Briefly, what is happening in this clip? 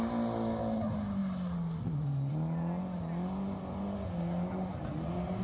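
Drift car's engine revving up and down over and over.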